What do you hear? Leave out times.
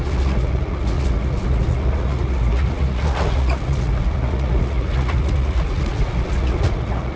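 Steady low rumble of a boat's engine running, with scattered sharp knocks and taps on the deck.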